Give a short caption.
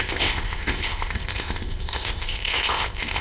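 Dry floral foam shapes coated in hardened comet and cornstarch paste crunching and crumbling as they are snapped and squeezed apart by hand: irregular crisp crackling.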